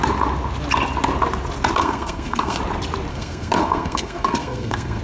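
Tennis balls struck by rackets and bouncing on a hard court: sharp pops at an uneven pace, about two a second.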